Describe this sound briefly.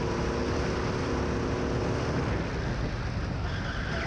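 Go-kart engine heard from onboard, its pitch falling and rising with the throttle through a series of corners, over a steady low rumble of wind on the microphone.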